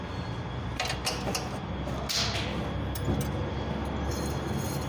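A few light metallic clicks and rattles of hand work in a car's engine bay, over a steady low hum.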